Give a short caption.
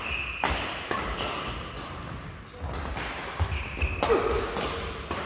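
Badminton rally.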